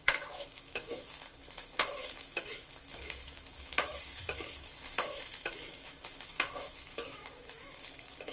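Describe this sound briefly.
Drumstick pieces and potato wedges frying in hot oil in a metal kadai, with a steady faint sizzle. A metal spatula stirs them, clinking and scraping against the pan at irregular intervals.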